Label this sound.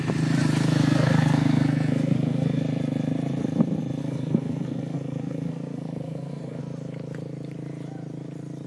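motorcycle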